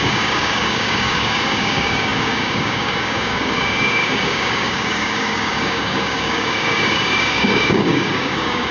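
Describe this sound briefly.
Heavy diesel machinery running steadily as a Liebherr R980 SME excavator loads a CAT 773B quarry truck with limestone.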